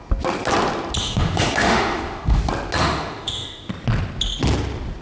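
Squash rally: a series of sharp knocks every half second or so as rackets strike the ball and it smacks off the walls. Short high squeaks come from the players' court shoes on the wooden floor.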